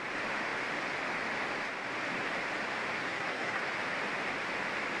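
Fast, bouldery river water flowing steadily.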